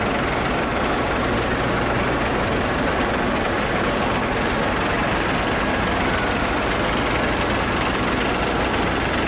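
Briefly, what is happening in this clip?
City bus passing close by with its engine running, over steady street traffic noise.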